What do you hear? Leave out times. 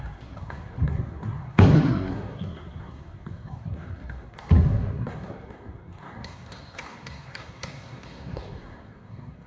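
Table tennis rally: the ball clicks sharply off rackets and table, ringing in a large hall.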